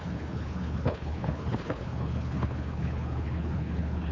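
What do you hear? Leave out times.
A passenger ferry's engines running steadily at cruising speed, a low drone, under the rush of the wake and wind buffeting the microphone.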